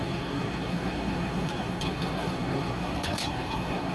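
A plastic DVD case being handled: a few light clicks, then one sharp snap a little after three seconds in, over a steady low hum.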